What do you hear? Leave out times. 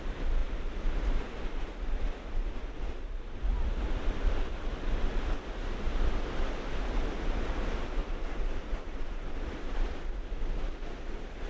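Waves breaking on a shore in strong wind.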